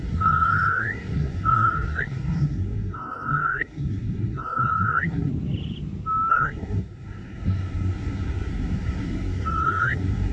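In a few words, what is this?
whistling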